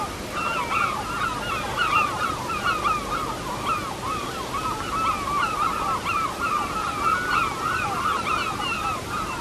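A distant flock of birds calling: many short overlapping calls, several a second, keeping up without a break.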